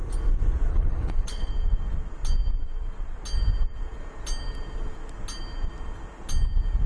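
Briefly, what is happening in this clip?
Train running past with a heavy, uneven rumble.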